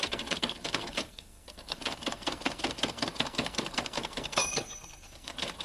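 Braille writer being typed on: rapid mechanical key strikes, roughly eight a second, with a brief pause just after a second in. About three-quarters of the way through a short bell rings, the machine's end-of-line bell.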